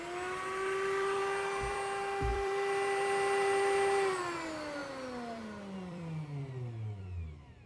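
An old Craftsman router mounted under a homemade table, switched by a foot pedal: its motor spins up to a steady high whine and runs for about four seconds. It is then switched off and coasts down, the whine falling steadily in pitch and fading, with two soft low knocks while it runs.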